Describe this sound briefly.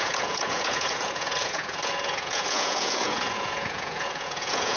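A tractor's front loader tearing down a wooden barn lean-to with aluminum sheet roofing.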